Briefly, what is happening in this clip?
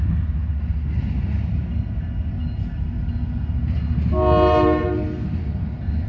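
Diesel freight locomotives running with a steady low rumble as they approach a grade crossing, sounding a multi-note air horn for the crossing.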